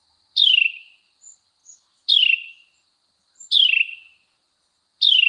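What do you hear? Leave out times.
Recorded Carolina wren.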